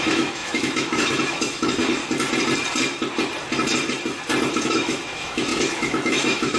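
Whirly Pop stovetop popcorn popper being cranked on the stove: a rhythmic rattling clatter from the crank and stirring arm in the pot, about two strokes a second, with scattered sharp clicks.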